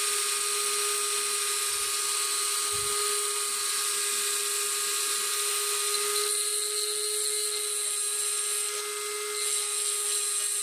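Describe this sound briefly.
Dremel rotary tool on a flexible-shaft (snake) attachment, running at a steady high speed with a constant whine while its bit grinds the square cylinder-window corners of a metal airsoft gearbox shell into rounded ones. The grinding hiss eases off briefly a few times as the bit is lifted or pressed lightly.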